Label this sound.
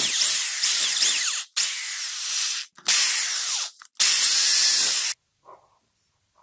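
electric drill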